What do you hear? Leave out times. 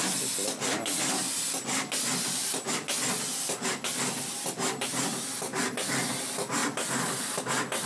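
SMT pick-and-place machine at work placing components on a circuit board.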